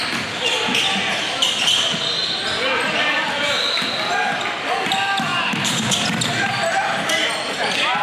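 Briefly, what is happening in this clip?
Gym game sound: a basketball dribbling and bouncing on a hardwood court under steady overlapping chatter and shouts from players and spectators, echoing in a large hall.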